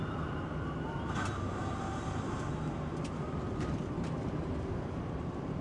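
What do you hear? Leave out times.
Heavy truck's diesel engine droning steadily at cruising speed, heard from inside the cab over road noise, with a few light clicks.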